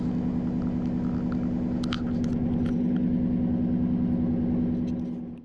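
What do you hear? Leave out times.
Ford F-150's 5.0 Coyote V8 idling steadily through a muffler-delete "straight pipe" setup that keeps the catalytic converters.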